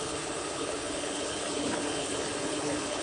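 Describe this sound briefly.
Steam hissing steadily from two-foot gauge steam locomotive No. 9, escaping low around its cylinders while the engine stands still.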